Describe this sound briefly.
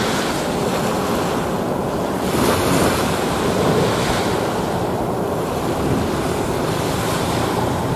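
Wind on the microphone and the wash of waves.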